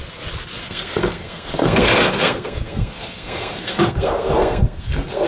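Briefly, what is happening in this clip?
Paper towel rubbing and wiping over the sheet-steel surfaces of a Coleman two-burner propane stove in irregular scrubbing strokes, with a few dull thumps.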